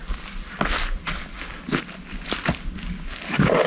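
Boots scuffing and stepping on a bare rock slab, with a few sharp clicks of gear being handled. A louder rustle comes near the end.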